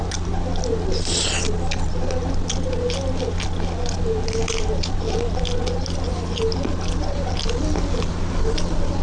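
Close-miked wet chewing and mouth smacking, a rapid scatter of sticky clicks, as rice and curry are eaten by hand, with fingers squishing the rice and curry together on a steel plate.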